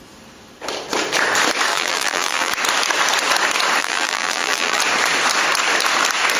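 Audience applauding, the clapping breaking out suddenly about a second in and then continuing steadily and loudly.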